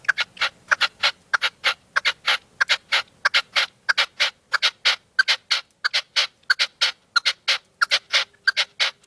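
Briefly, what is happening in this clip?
Caged decoy male red-legged partridge calling.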